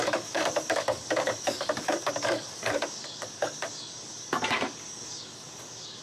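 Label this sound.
watering can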